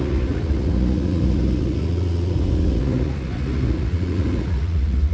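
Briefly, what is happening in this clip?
Ford Mustang GT's V8 running through its axle-back exhaust, which has been freshly re-clamped to the over-axle pipes.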